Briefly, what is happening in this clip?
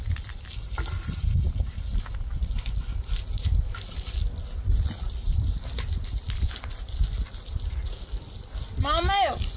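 Water running from a garden hose and splashing onto a concrete slab, wetting its surface.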